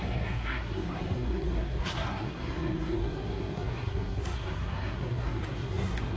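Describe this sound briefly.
Warehouse-store ambience: a shopping cart rolling over a concrete floor with a low rumble, under a steady hum, with faint chatter from other shoppers and a few light clicks.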